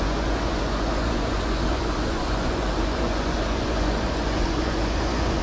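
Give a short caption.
Steady, noisy rumble of wind on the microphone and pond aerators churning water.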